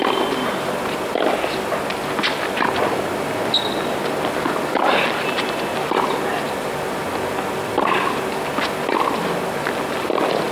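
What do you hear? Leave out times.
Tennis rally.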